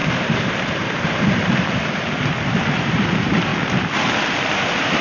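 A river in flood, fast muddy water rushing with a steady hiss, and uneven low buffeting from wind on the microphone.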